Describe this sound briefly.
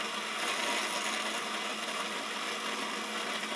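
Quorn tool and cutter grinder's cup wheel grinding the flute of an end mill.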